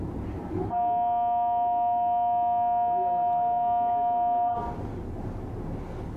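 A train horn sounds one steady, loud blast of about four seconds, starting about half a second in, over the rumble of the train running on the rails.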